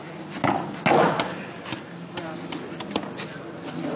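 A football kicked hard: a sharp thud just over half a second in, then a louder bang a moment later as the ball strikes something, with a short ring-out. A smaller sharp knock follows about three seconds in.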